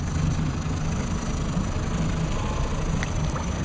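Boat engine idling steadily with a low rumble, with faint clicks near the start and about three seconds in.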